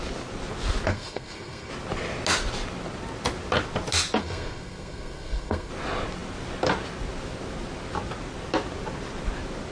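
Scissors snipping at the ties that hold a toy blaster in its cardboard packaging: a string of sharp, irregular clicks and snips, the loudest about two and a half and three and a half seconds in.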